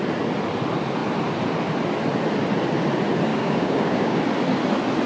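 Steady rushing of falling water from the Urlătoarea mountain waterfall, an even noise with no breaks.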